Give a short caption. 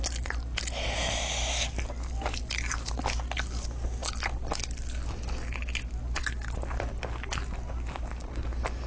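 A person biting, crunching and chewing fried chicken leg pieces in curry and folded roti, with many sharp mouth clicks.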